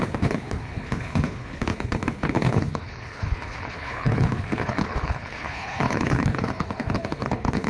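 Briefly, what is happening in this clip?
Large aerial fireworks display: shells bursting in rapid, continuous volleys of bangs and crackle, with crowd voices underneath.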